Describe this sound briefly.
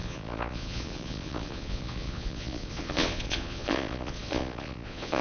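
Adhesive-backed reinforcing film being rubbed and pressed flat onto a foam wing.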